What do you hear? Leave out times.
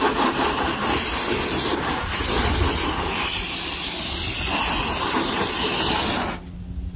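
Water spraying from a garden-hose nozzle (a foam cannon with its soap bottle removed) against a pickup truck's doors, rinsing the soap off.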